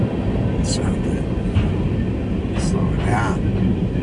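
Freight train of covered hopper cars rolling past close by, a steady rumble of wheels on the rails. A person's voice is heard briefly a little after three seconds in.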